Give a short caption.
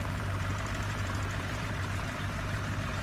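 Fordson Power Major tractor's four-cylinder engine running steadily as it pulls a mounted plough through the soil.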